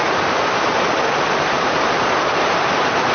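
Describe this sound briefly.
Steady rushing wind noise outdoors, with no distinct events.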